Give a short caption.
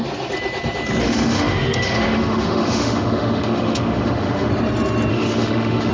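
Scattered knocks and clicks inside a tractor cab.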